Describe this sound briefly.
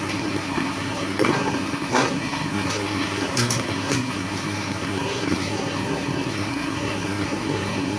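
Pots, pans and dishes being handled at a dish drainer rack: scattered clinks and knocks of metal kitchenware.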